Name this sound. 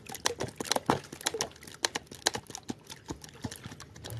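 pouring water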